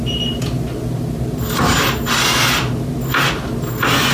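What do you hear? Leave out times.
Wooden stand boards being handled and fitted during assembly.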